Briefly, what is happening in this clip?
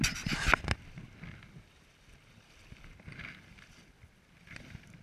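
Irregular footsteps crunching on creek-bank stones and sloshing through shallow creek water, with brush and gear rustling close by.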